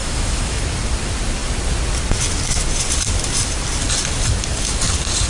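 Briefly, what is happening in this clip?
Dry leaf litter crackling and rustling under the footsteps of a large animal passing close by.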